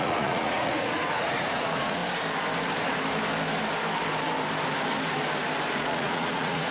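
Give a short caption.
Dirt modified race cars' V8 engines running at speed around the oval, a loud steady mass of engine noise.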